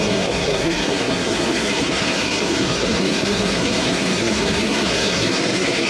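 Machine-driven flour mill running, a steady loud hum and rumble of the milling machinery with several even tones.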